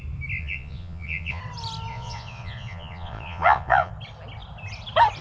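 Wild birds chirping and singing steadily in the background. A small dog barks sharply three times: two quick barks about three and a half seconds in and one more about a second and a half later.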